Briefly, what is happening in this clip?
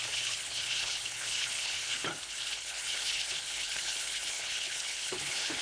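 Chopped onion, sweet peppers and scotch bonnet sizzling steadily in a little hot oil in a saucepan, with a few brief light knocks.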